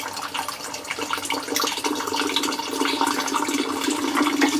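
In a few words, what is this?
draining water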